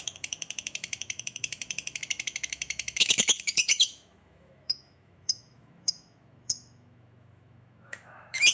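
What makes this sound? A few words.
lovebird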